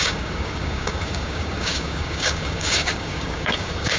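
Scattered light rustles and clicks of photocard sleeves and mailer packaging being handled, with the sharpest click about four seconds in.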